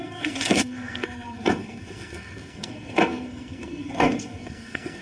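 A few sharp clicks and knocks, about a second apart, from hands working at a tractor's dashboard panel and wiring.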